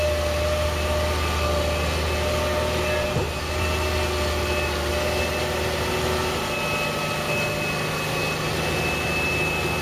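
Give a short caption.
Caterpillar Challenger MT765C rubber-tracked tractor's diesel engine running steadily under load as it pushes soil with a front-mounted dozer blade, with a steady whine over the engine.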